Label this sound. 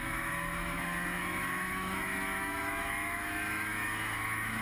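race car engine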